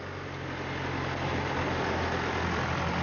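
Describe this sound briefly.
Farm tractor engine running steadily while pulling a loaded hay wagon, growing louder as it approaches and passes.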